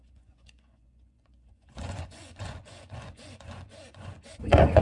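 About two seconds of near silence, then a run of quick scraping strokes in the kitchen, about four a second, from a utensil working food. It ends in a few loud knocks near the end.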